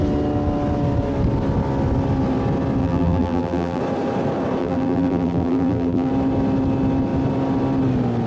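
A motor engine running at a steady speed, a droning hum that dips slightly in pitch about a second in and again near the end.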